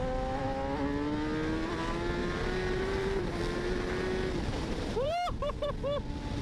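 Sport bike engine pulling hard under full throttle, its note climbing steadily and dropping once at an upshift about three seconds in, over rushing wind. About five seconds in it gives a few quick, sharp rises and falls in revs.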